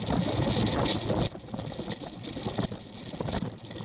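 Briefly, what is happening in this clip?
Wind rushing over the microphone of a camera on a moving road bicycle, with tyre noise and small rattles from the bike over the road surface.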